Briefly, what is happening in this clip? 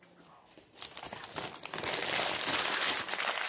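A food wrapper crumpled and crinkled in the hands close to the microphone.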